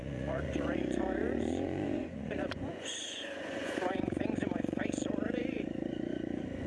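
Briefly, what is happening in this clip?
Enduro motorcycle engine on a rough trail, revving up and down repeatedly with the throttle, with occasional knocks and clatter from the bike over the ground.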